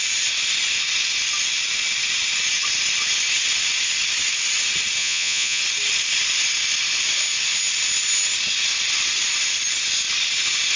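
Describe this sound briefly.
Drill press boring a hole through steel square tubing.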